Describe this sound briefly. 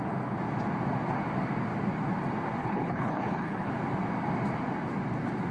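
Steady running noise of an N700-series Shinkansen travelling at speed, heard inside the passenger cabin: an even, unbroken wash of wheel, track and air noise.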